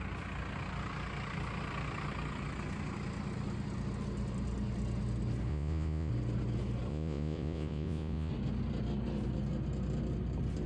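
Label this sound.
truck engine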